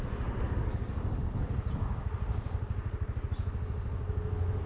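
RKS Newlight 125 Pro scooter's engine running while riding, with a steady low rumble and wind buffeting the microphone. A steady mid-pitched tone joins near the end.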